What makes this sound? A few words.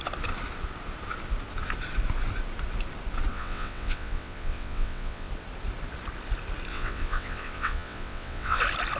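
water splash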